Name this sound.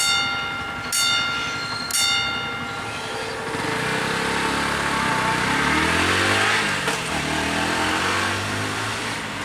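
crossing bell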